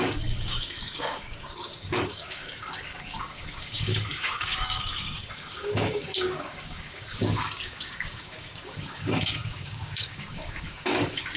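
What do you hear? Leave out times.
Hot oil sizzling in a non-stick frying pan as boiled baby potatoes are put in to shallow-fry, with frequent sharp spits and pops.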